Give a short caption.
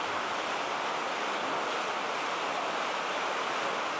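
Sea surf surging and splashing against the rock walls inside a sea cave: a loud, steady, unbroken wash of water noise.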